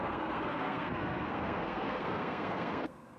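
Loud, steady jet roar of a formation of F/A-18 Super Hornets flying past. It cuts off abruptly about three seconds in, leaving only a faint hiss.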